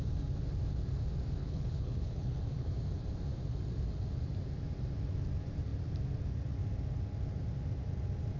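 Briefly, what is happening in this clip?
Embraer 190 airliner cabin noise during takeoff and initial climb: the steady deep rumble of its General Electric CF34 turbofans at takeoff thrust and the airflow past the fuselage.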